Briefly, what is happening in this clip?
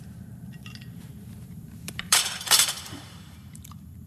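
Glass dishes clinking on a table: faint taps.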